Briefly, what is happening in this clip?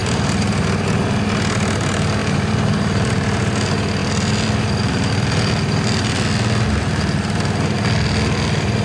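Small engine of an antique-car ride vehicle running steadily, heard from on board as the car drives along its guide-rail track.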